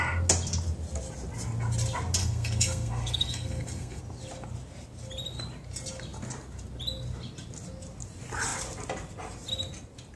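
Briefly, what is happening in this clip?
German shepherd growling and huffing in play while mouthing at a cat.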